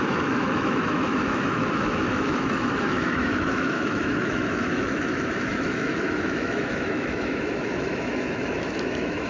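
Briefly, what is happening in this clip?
Air blower for fish-pond aeration running steadily, a continuous machine whir.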